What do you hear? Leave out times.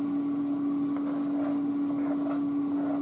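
A steady mechanical hum holding one tone, like a fan or appliance motor. Over it, faint scrapes and taps of a serving spoon pushing chopped vegetables off a plastic cutting board into a pot.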